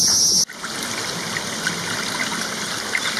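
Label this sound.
cicadas, stream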